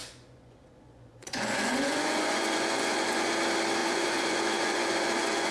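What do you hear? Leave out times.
A brief rattle and a knock.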